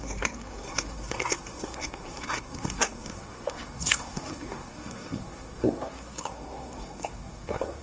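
Close-miked chewing of a mouthful of sushi roll: quiet, irregular mouth clicks and small crunches, with a sharper click about three and a half seconds in.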